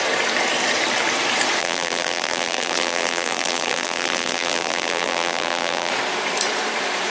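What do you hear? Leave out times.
Steady hiss of food cooking on a stovetop, with a few brief sharp clatters.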